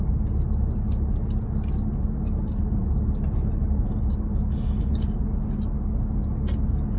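A person chewing food, with scattered soft mouth clicks, over a steady low hum.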